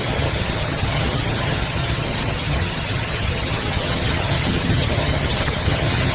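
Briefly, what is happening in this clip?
Steady cyclone rain hissing down.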